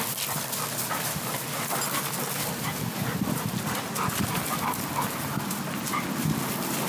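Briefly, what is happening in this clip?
Footsteps and dog paws scuffling and crunching on wood-chip mulch.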